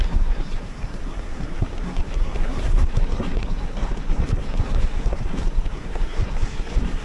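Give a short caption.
Wind buffeting the microphone over a steady low rumble, with many small clicks and rattles, as a touring bicycle is ridden over rough ground.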